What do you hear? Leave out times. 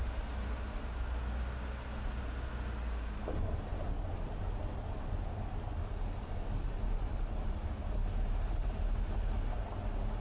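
A car driving on city streets.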